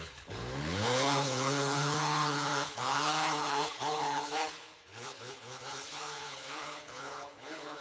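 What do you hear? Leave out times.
Enduro dirt bike engine revving hard as the bike pulls away, its pitch climbing and falling with the throttle and gear changes.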